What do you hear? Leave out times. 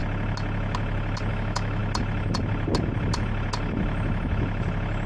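Sany mini excavator's diesel engine running steadily at a constant speed.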